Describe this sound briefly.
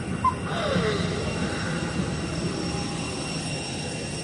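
Steady rushing drone of a parked airliner's air-conditioning and engine noise at the boarding door.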